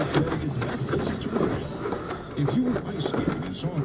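A radio announcer talking in the background, with scattered clicks and knocks of hands working on metal parts behind a car dashboard.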